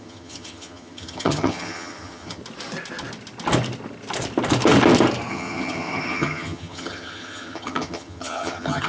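Rustling and scraping of paracord being pulled through its wrap on the metal arm of an AK underfolder stock, with scattered small clicks and a louder burst of noise about four and a half seconds in.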